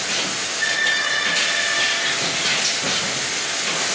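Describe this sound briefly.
Woodworking machine in a factory running with a loud, steady hiss.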